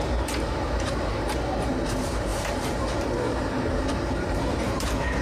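Light plastic clicks and taps as the parts of a disassembled Canon iP2770 inkjet printer are handled and pressed into place, with three sharper clicks about half a second in, near the middle and near the end.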